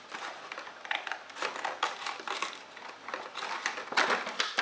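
Scissors cutting and hands tearing a toy box's cardboard packaging: irregular crackling and rustling, loudest about four seconds in.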